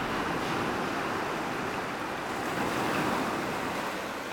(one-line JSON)
{"title": "La Faute-sur-Mer, France - The sea", "date": "2018-05-23 18:00:00", "description": "Recording of the sea during high tide, receiding to low tide. Big but quiet waves.", "latitude": "46.34", "longitude": "-1.34", "timezone": "Europe/Paris"}